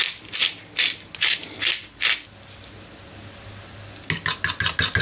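Hand-held pepper mill grinding over a bowl in about six short turns. Near the end, a fork starts beating the egg mixture against a ceramic bowl in quick strokes.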